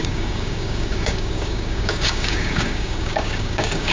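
Small scissors and card stock being handled: a few light, sharp clicks and ticks, the sharpest a little over a second in, over faint room noise.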